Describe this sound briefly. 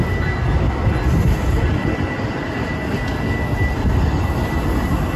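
Metra diesel commuter train passing at speed: a steady low rumble of locomotive and bilevel passenger cars going by.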